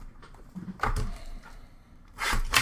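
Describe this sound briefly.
Sealed hockey card boxes being taken from a stack and handled.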